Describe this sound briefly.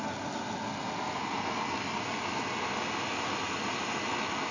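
Electric blower driving air down a pipe into the fire of a homemade forced-air stove: a steady rushing roar of blown air and flame with a faint motor whine.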